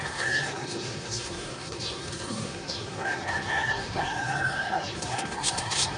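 A rooster crowing, a drawn-out call in two parts a few seconds in, with a shorter call at the start. Scattered sharp clicks and scuffs run alongside.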